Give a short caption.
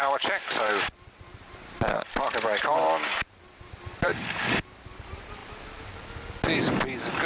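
Voices talking in the cockpit over the steady hum of a light aircraft's piston engine.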